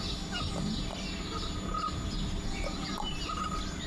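Birds chirping, with many short calls over a steady low hum.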